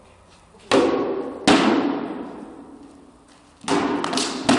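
Four heavy weapon blows striking round wooden shields in two quick pairs during sparring, each hit echoing and fading slowly in a large hall.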